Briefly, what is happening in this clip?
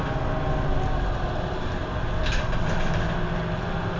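Mercedes-Benz Citaro C2 Euro 6 city bus running, its engine note shifting in pitch over a steady low hum, with a couple of short clicks.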